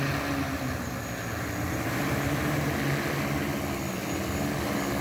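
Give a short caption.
Rotors of a large 20-litre agricultural spraying drone humming loudly as it hovers and descends to land. The pitch wavers up and down as the motors keep adjusting.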